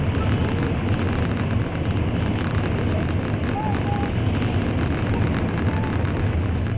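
Shinkansen train running at speed through a tunnel, a loud, steady, deep rumble of wheels and air heard from inside the passenger cabin.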